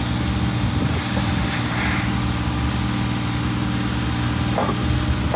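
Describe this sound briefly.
Takeuchi TB216 mini excavator's diesel engine running steadily while the machine tracks and works its hydraulics.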